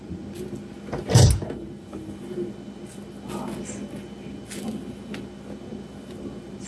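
Electric griddle set back down on the countertop with one heavy thump about one and a half seconds in, followed by faint scraping and light ticks of a silicone spatula spreading batter across the griddle surface.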